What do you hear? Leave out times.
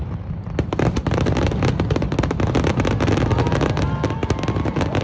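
Fireworks display: a rapid, continuous barrage of bangs and crackles from many shells going off at once.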